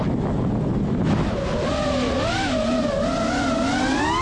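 5-inch FPV quadcopter's brushless motors and propellers whining over a rush of air. The pitch wavers with the throttle and climbs steadily over the last couple of seconds.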